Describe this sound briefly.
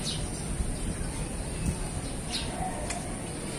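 Wind buffeting the microphone with a steady low rumble.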